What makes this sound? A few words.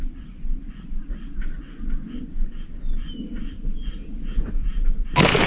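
rifle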